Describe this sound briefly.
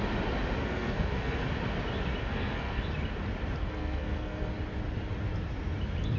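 Train passing: a continuous low rumble of rolling rail wagons.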